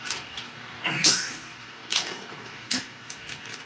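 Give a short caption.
Kona crab shells cracking and snapping as the legs are broken off by hand: a series of sharp cracks and clicks.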